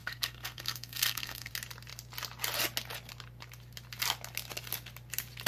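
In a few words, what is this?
foil wrapper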